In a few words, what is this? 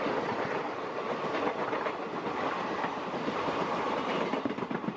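diesel train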